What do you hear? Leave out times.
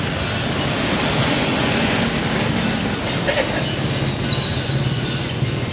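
An engine running steadily: a low hum under a continuous rushing noise.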